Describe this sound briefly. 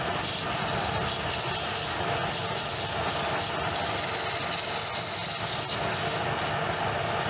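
A wood lathe spinning a palm-wood goblet while sandpaper is held against it: a steady rushing sanding hiss over the lathe's motor.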